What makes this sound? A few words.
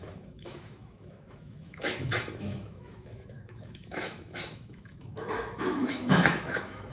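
rooster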